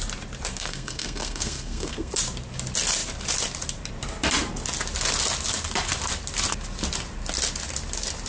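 Plastic courier mailer bag crinkling and rustling in irregular bursts as it is cut open with scissors and pulled apart, with one sharp snap about a third of the way in.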